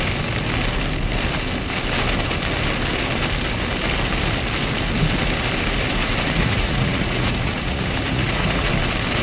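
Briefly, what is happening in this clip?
Heavy rain falling on a moving car, a steady dense hiss, with the low rumble of the car and its tyres on the wet road underneath.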